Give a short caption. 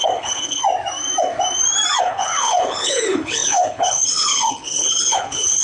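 Four-day-old Barbado da Terceira puppy crying in rapid, high-pitched squeals that each slide down in pitch, with a few longer whines. It is crying at being handled through early neurological stimulation positions.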